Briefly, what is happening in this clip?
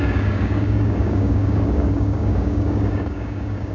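Volcanic eruption roaring from Hekla's 1970 craters.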